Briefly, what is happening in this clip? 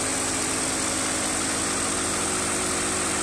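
Diesel engine of a Ritlee 225 wood chipper running steadily.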